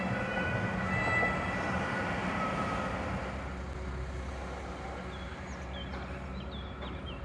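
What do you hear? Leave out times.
Hamburg S-Bahn electric train pulling out of the station.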